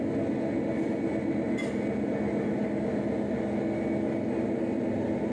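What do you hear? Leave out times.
Roll forming machine for punched steel channel running with a steady, loud hum.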